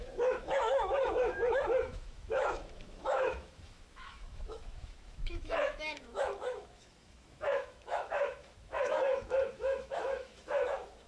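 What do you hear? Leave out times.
A dog barking repeatedly in short barks.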